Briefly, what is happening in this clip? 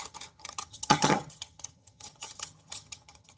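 Thin plastic zip bags of diamond-painting drills crinkling as they are handled and snipped open with scissors, with small clicks and rattles as the little round drills are tipped into clear plastic storage containers. Irregular, with several louder bursts of rustling.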